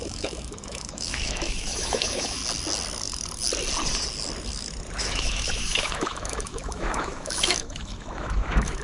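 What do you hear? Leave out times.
A hooked bass thrashing and splashing in shallow river water while it is reeled in on a spinning reel.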